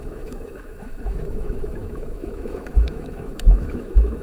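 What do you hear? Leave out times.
Muffled underwater water noise from a camera held beneath the surface.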